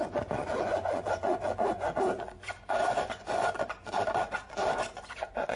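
Hands rubbing and squeezing a taut latex balloon: a rapid, uneven run of squeaky rubbing strokes, several a second.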